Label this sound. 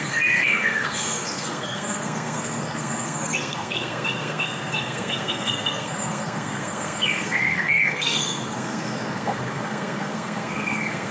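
birds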